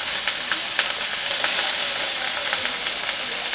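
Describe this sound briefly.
Water spinach (kangkung) sizzling in hot oil in a wok as it is tipped in and stir-fried, with a metal spatula scraping and clicking against the wok.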